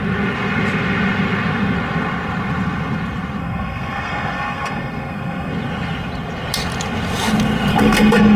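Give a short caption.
Street traffic ambience with vehicles, under a steady unchanging drone.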